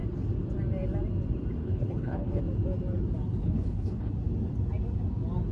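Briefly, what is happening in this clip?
Vande Bharat Express electric multiple unit running at speed, heard inside the passenger coach: a steady low rumble, with indistinct passenger voices in the background.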